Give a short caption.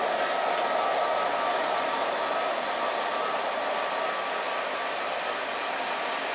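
Class 67 diesel locomotive's EMD two-stroke V12 engine running as it passes close by hauling coaches.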